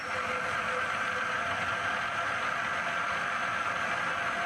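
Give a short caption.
CNC milling machine spindle running steadily at about 1000 rpm while a simple program moves the cutter and table.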